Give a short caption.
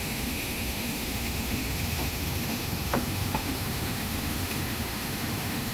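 Steady hiss of a shallow stream's running water.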